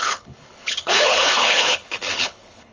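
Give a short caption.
A flat hand trowel is being drawn in repeated strokes across wet self-levelling compound, scraping and smoothing the surface. There are about seven irregular strokes.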